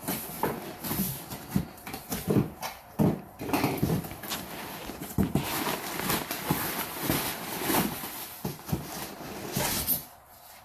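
Plastic fish-shipping bags rustling and crinkling as they are handled, with a few sharper knocks as the box's cardboard and foam insulation panel are moved. It dies down near the end.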